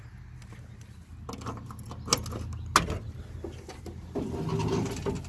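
Keys jangling and handling noise as the trunk of a 1966 Ford Fairlane is unlocked, with a few sharp clicks, the strongest about halfway through, then a short creak a little before the end as the lid swings up.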